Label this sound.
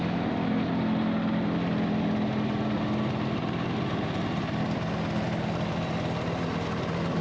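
road roller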